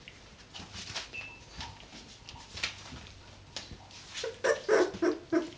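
Three-week-old Irish terrier puppies whimpering: a quick series of short, high cries starting about four and a half seconds in, after a stretch of scattered small scratches and clicks.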